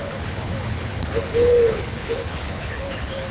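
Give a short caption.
A dove cooing in repeated three-note phrases.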